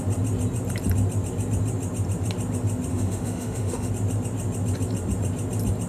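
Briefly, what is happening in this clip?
Steady background hum, low with a high thin whine above it, under occasional soft clicks of chewing.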